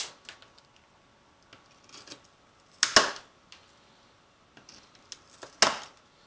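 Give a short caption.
Pliers cracking and snapping chunks of hard potting out of an e-bike voltage regulator's case: four loud sharp snaps spread through.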